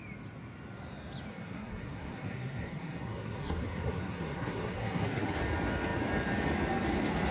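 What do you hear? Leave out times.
Articulated low-floor tram approaching, passing close by and moving away.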